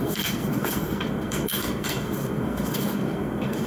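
Pages of a small paper booklet being handled and leafed through: a few soft rustles and clicks, with one sharper click a little before the middle, over quiet room tone.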